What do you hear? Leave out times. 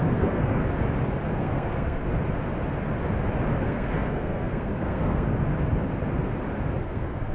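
Steady low rumbling of an erupting volcanic vent as lava churns in its crater, an even noise with no separate bursts.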